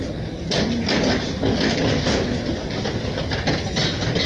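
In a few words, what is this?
knocks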